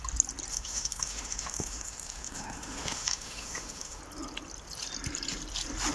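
Small forest stream trickling and dripping faintly over a tiny waterfall between mossy rocks, with scattered small drips.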